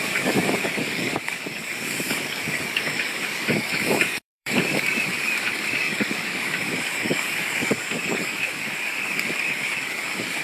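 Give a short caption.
Gusty storm wind buffeting the microphone, with choppy water churning and slapping against the floating docks.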